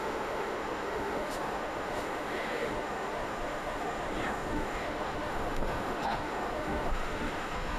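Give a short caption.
Four-wheel-drive vehicle driving on beach sand and a sandy track.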